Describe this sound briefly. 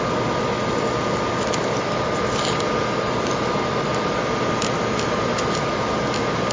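Steady fan hum with a thin high whine, and faint scattered ticks as metal tweezers work on the connector.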